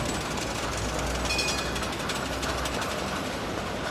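Ride noise of a vehicle moving slowly along a city street: a steady rumble with a low hum underneath, and a brief high squeal about one and a half seconds in.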